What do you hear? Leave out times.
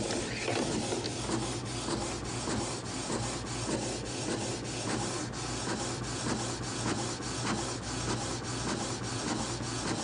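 Canon PIXMA inkjet printer printing an edible icing sheet.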